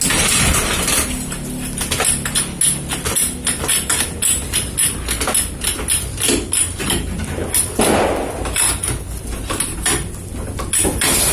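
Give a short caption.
Small hydraulic trolley jack being pumped by hand to lift the rear of a pickup: a long series of short clicks and knocks, with several louder clunks spread through it.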